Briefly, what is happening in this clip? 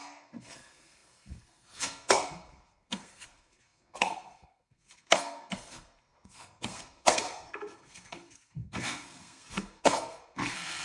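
Steel drywall knife scraping across a wall, spreading and smoothing joint compound over a patch in many quick, separate strokes.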